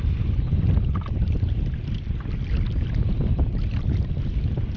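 Wind buffeting the microphone with a steady low rumble, and small waves lapping and slapping against the hull of a fishing kayak on choppy sea.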